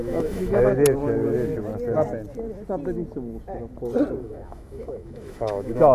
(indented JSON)
{
  "title": "Ristorante 59, (romanlux)",
  "description": "Saluti italiani davanti al ristorante alle 2 di notte... (EDIROL R-09HR)",
  "latitude": "38.12",
  "longitude": "13.36",
  "altitude": "27",
  "timezone": "Europe/Berlin"
}